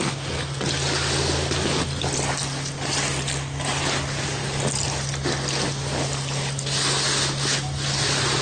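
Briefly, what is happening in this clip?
Wet laundry being handled in a washtub during rinsing: irregular rustling and squishing of soaked fabric with soft knocks, over a steady low hum.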